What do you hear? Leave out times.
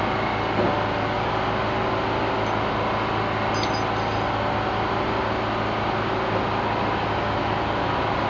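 A steady mechanical hum.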